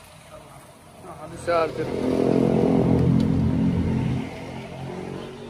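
A motor vehicle passes close by: its engine swells to a loud peak about two seconds in, holds for a couple of seconds, then fades away.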